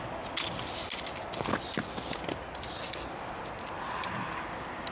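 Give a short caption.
Wooden barn hayloft door pulled open.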